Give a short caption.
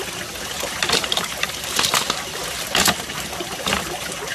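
Green bamboo cracking and snapping as a pole is split lengthwise and pried apart into strips: about ten sharp, irregular cracks.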